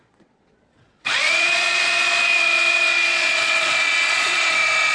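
Handheld electric drill switched on about a second in, then running steadily with a high whine as its bit bores down into a lemon-tree branch.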